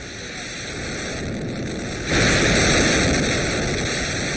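Explosive implosion of the two Supertech high-rise towers, charged with 3,700 kg of explosives. About two seconds in, a sudden loud rush of noise breaks over a steady windy background as the charges fire and the towers come down, and it then slowly dies away.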